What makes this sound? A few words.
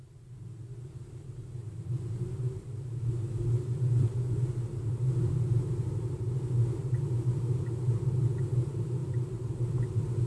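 road noise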